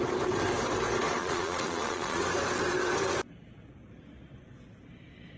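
Vitamix blender running at speed, blending a fruit-and-kale smoothie, then cutting off suddenly about three seconds in.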